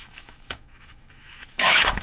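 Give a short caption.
Paper being torn by hand.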